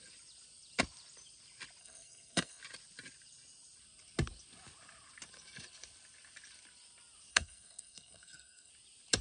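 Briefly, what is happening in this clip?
Hand hoe chopping into hard, rooty soil.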